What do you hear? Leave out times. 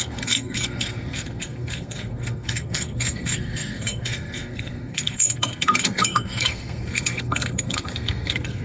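Quick, irregular metallic clicking from a hand-turned caliper compression tool, its threaded screw being wound in to push the front brake caliper piston back.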